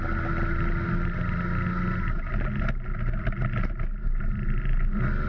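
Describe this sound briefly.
Vintage Vespa scooter's engine being ridden hard over rough ground, its revs climbing and dropping back again and again. Frequent knocks and rattles come from bumps in the ground.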